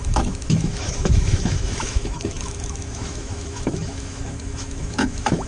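Handling noise in a small fishing boat while a fish is reeled in on a spinning reel: a few sharp clicks and knocks, about half a second in and again near the end, over a faint steady hum and low wind rumble.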